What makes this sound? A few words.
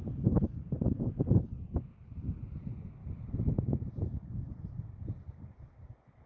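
wind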